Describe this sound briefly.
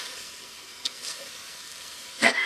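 Food frying in a small metal wok over a wood fire, a steady sizzle with a metal spatula scraping and clinking against the pan as it is stirred.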